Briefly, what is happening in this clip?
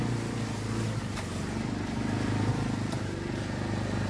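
Side-by-side UTV engine running steadily while it drives a rough dirt trail, heard from on board.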